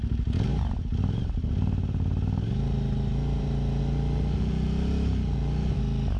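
KTM 990 Super Duke's V-twin blipped from idle, then revved up and held steady at about 3500 rpm for a stationary exhaust-noise test, dropping back to a lumpy idle near the end.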